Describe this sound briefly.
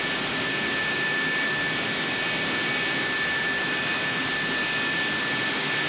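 F-104 Starfighter's J79 turbojet running at ground idle: a steady, loud jet whine with high whistling tones over a wide rushing hiss, echoing inside a concrete aircraft shelter.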